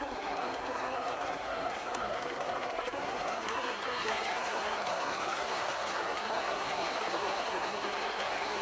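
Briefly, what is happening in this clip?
German-built self-propelled mower running while mowing hay: a steady engine drone with the rhythmic clatter of the cutter bar, heard from inside the cab.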